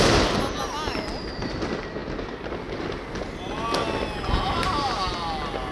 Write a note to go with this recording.
New Year celebration with fireworks. Zoom H2 recorder with SP-TFB-2 binaural microphones.